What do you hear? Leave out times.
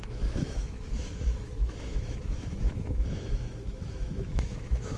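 Wind buffeting an action camera's microphone over the rumble of a mountain bike rolling along a dirt singletrack, a steady low, fluttering roar.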